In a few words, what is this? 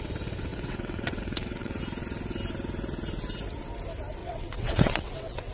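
fishing rod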